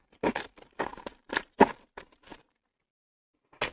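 Foil wrapper of a Topps baseball card pack being torn open and crinkled: a quick run of crackling tears and rustles for about two and a half seconds, the loudest a little under two seconds in, then one more crinkle near the end.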